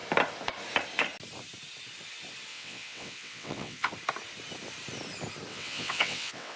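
Heavy wooden blocks set down and knocked against a wooden workbench: three sharp knocks in the first second or so, then scattered lighter taps and clicks as the wood is handled, over a steady hiss.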